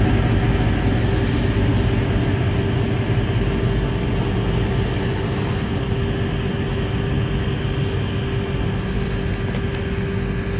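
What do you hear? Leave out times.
Diesel switcher locomotive's engine running steadily as it rolls along the track, slowly fading as it moves away.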